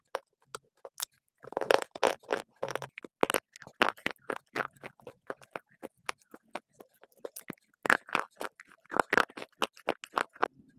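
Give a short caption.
Close-miked crunching and chewing of hard, chalky slate pencils and shale stone pieces: rapid crisp cracks in bursts, separated by a few short pauses.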